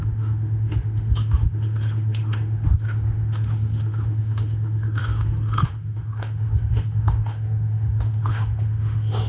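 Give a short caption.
Close-up eating sounds: slurping spicy instant noodles and chewing and crunching bites of fried chicken, with scattered sharp clicks. A steady low hum runs underneath.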